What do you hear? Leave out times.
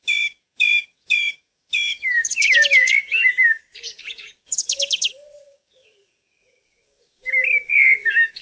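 Birds chirping in bursts of quick, high chirps and trills.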